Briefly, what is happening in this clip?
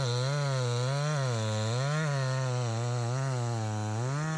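Two-stroke chainsaw running at high revs while cutting wood, its pitch wavering up and down as it works in the cut.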